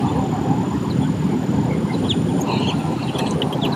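Outdoor lakeside ambience: a low steady rumble with a few faint, short bird chirps in the second half.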